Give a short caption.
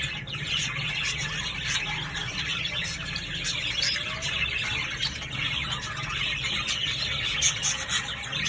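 Young green-cheeked conures calling in a raspy, unbroken chatter.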